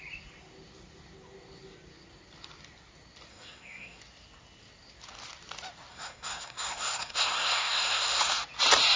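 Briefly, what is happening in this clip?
Coucal chicks in the nest giving harsh, hissing begging calls.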